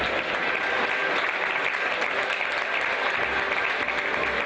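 Steady, dense applause of many people clapping.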